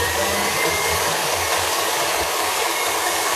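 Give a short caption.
KitchenAid stand mixer running, its whisk whipping eggs and coconut sugar in the steel bowl.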